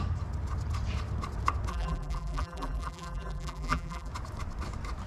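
Screwdriver turning a screw into a Chrysler 727 transmission valve body, with a run of light metallic clicks about three to four a second over a steady low hum.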